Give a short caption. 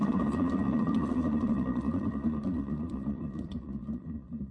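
Wells-Index 847 pulley assembly spun by hand on its bearings.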